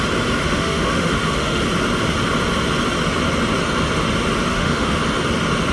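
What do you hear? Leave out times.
A steady rushing noise, even and unchanging throughout.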